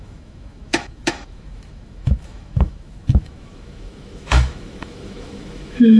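Toy robot being tapped: two sharp clicks, then three knocks about half a second apart. A louder clattering knock follows as it topples to the floor, then a short voiced exclamation near the end.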